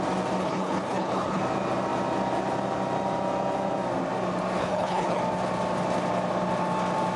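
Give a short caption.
Detroit Diesel 6V71N two-stroke V6 diesel of a 1980 GM New Look bus running under way, heard from inside the passenger cabin. Its note holds steady.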